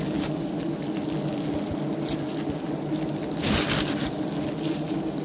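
A knife blade cutting and scraping through wax honeycomb, making irregular crunching, squishing strokes, the loudest about three and a half seconds in. Underneath runs the steady hum of the bees covering the comb.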